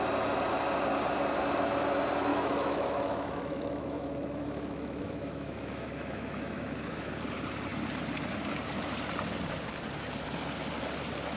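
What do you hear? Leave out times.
Kubota tractor's diesel engine running a PTO-driven water pump.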